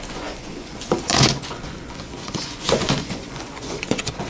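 Clear plastic storage tubs being pulled apart and handled on a table: a few short plastic knocks and rustles, the loudest about one and a half seconds in.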